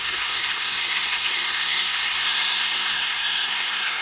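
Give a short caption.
Electric blender motor running steadily with a whine while oil is drizzled into egg mixture to make mayonnaise; the whine slowly drops in pitch as the emulsion thickens and loads the motor.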